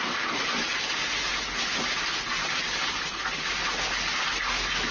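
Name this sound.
water flow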